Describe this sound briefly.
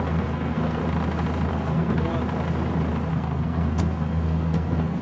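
A motorboat's engine running steadily under way, a low even drone, with the rush of wind and water over it.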